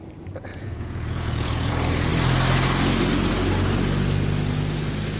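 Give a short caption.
A truck passing close by.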